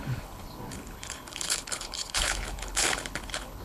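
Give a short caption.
Foil trading-card pack wrappers crinkling and stacks of baseball cards being handled and squared up: a faint low rustle broken by a handful of short, sharp crinkles and card snaps.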